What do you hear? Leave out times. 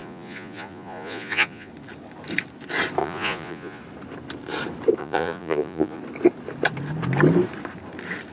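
Close-up eating sounds of a person chewing a cheeseburger and fries: scattered wet chews, crunches and small scrapes.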